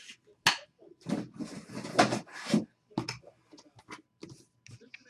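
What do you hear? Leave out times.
A National Treasures basketball card box being opened and handled on a table: irregular scraping, rubbing and tapping of cardboard.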